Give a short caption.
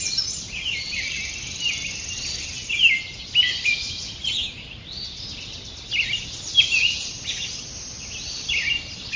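Small songbirds chirping and singing throughout, in quick repeated phrases of short, high, mostly falling notes.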